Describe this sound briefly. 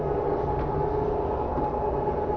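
Motorised projection screen rolling up, its motor running with a steady hum.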